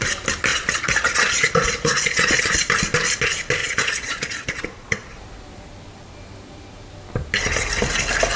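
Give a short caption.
An egg being beaten in a mixing bowl: a utensil clattering quickly and steadily against the bowl's sides.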